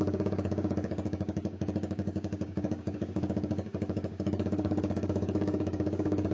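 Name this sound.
motorcycle exhaust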